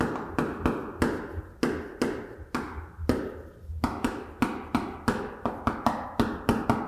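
Chalk writing on a chalkboard: a quick run of sharp taps and short scrapes, about three a second, as characters are written stroke by stroke.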